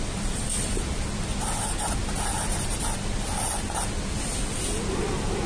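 Pencil writing on a paper workbook page: a few faint scratching strokes as a short word is written in.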